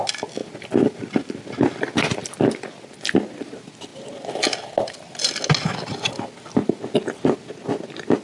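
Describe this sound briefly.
Close-up crunching and chewing as bites are taken from a dry slab of edible clay spread with chocolate paste, with sharp, irregular crunches throughout.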